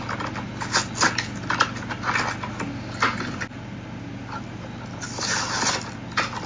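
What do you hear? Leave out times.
Clear plastic blister pack of a diecast toy car crinkling and crackling in irregular spurts as it is peeled and pried off its cardboard backing card.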